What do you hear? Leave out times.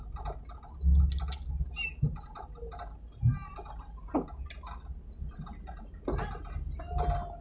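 Low rumble of a vehicle driving slowly over a rough dirt track.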